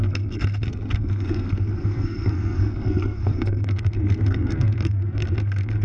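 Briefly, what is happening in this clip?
Mountain bike being ridden over dirt and gravel trail, heard from a camera mounted on the bike: a steady noise of wind and knobbly tyres rolling, broken by frequent knocks and rattles as the bike goes over bumps.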